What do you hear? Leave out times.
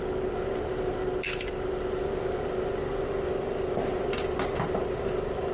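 Scattered light plastic clicks and knocks as a stock CPU cooler fan is handled and taken off its finned heatsink.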